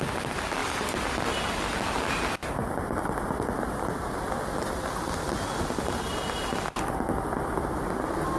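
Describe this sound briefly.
Heavy monsoon rain falling steadily, a dense pattering hiss close to the microphone. A low rumble.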